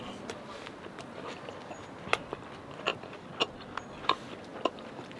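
A person chewing a mouthful of food with the mouth closed, with irregular sharp wet clicks and smacks of the mouth.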